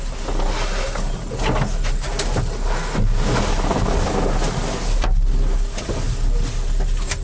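Knocks, bumps and rustling as a driver climbs into and settles in the cockpit seat of a racing catamaran, over a steady low rumble, with one sharp knock near the middle.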